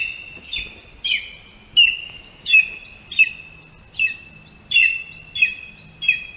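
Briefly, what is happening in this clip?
Lesser spotted eagle calling.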